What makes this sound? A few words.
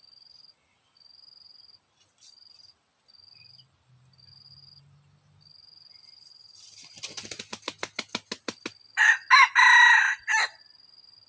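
junglefowl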